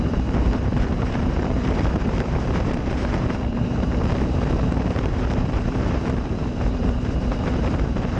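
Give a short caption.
Off-road vehicle engine running at a steady cruising speed, its pitch dipping and rising slightly, with heavy wind buffeting on the microphone.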